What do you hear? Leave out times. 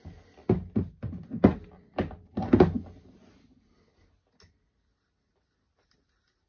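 Heavy metal rotary vise (Mitutoyo 218-003, about 7 kg) set down on a hard surface.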